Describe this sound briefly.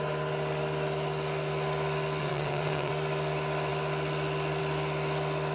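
Milling machine running steadily as its cutter trims the edge of a plate at a 2 mm depth of cut.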